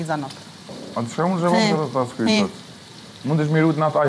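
Food sizzling in a frying pan, an even hiss that runs on under voices talking, which come in about a second in and again near the end.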